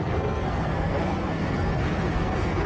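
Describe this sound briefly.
Subway train running, heard from inside the passenger car.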